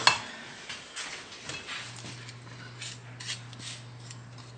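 A silicone spatula and a wooden spoon knocking and scraping against a stainless steel mixing bowl while stirring thick banana muffin batter. There are a few loud knocks right at the start, then lighter scattered taps and scrapes.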